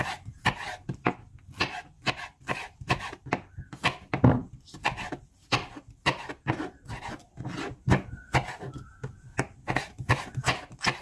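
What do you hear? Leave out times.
Kitchen knife chopping a tomato on a wooden cutting board.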